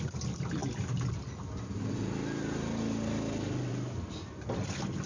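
Twin-tub washing machine's wash motor driving the pulsator through its newly replaced gearbox, with water running into the tub. It runs evenly with a steady hum, with none of the gear-grinding of the failed gearbox, and the motor sound drops out briefly near the end.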